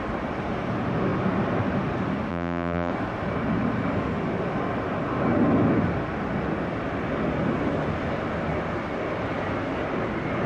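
Jet airliner engine noise, a steady rushing rumble that swells briefly about five and a half seconds in.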